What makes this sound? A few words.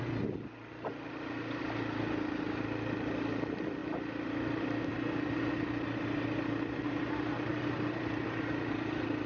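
vehicle engine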